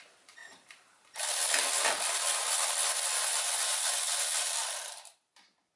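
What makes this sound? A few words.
cordless ratchet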